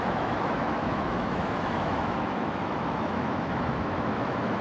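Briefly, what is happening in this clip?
Steady traffic noise.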